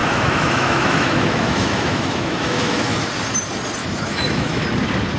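Steady road traffic noise of a city street.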